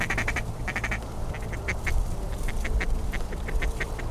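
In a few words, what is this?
duck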